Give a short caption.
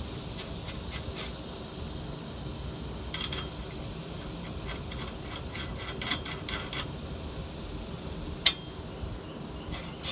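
Light metallic clicks and taps from steel hitch parts and hardware being handled by hand, coming in scattered clusters.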